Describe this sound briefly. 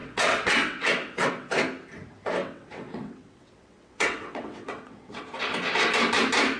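Wing nuts being hand-spun onto threaded studs to fasten a metal handle to a corrugated metal hurricane shutter panel.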